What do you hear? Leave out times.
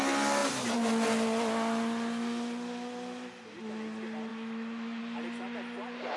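Racing car engines run hard under full throttle as several hillclimb cars pass one after another. The pitch climbs through each gear and drops at every upshift.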